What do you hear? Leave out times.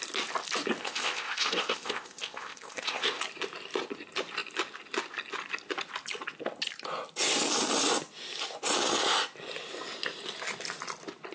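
Close-miked wet chewing and mouth clicks of someone eating black bean instant noodles, with four louder slurps.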